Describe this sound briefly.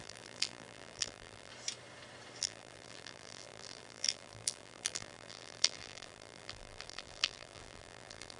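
LEGO bricks clicking as small plastic pieces are pressed together and tapped down on a wooden table: scattered, irregular clicks.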